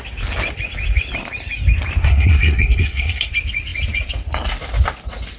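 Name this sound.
footsteps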